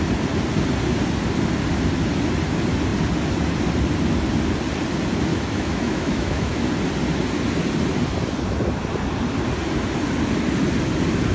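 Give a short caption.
Steady, loud rush of whitewater pouring over a low-head river dam and churning below the weir.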